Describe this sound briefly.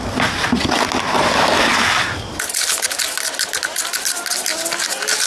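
Dry Portland cement and sand being stirred with a small hand tool in a plastic bucket: gritty scraping with sharp ticks as the tool knocks the bucket. It comes in two spells with a quieter stretch between.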